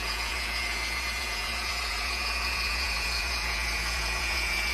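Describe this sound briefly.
Electric polisher with an orange foam pad running steadily while it buffs polish into the painted surface of a model glider wing, bringing the paint up to a gloss. The motor gives an even whine over a low hum, with no change in speed.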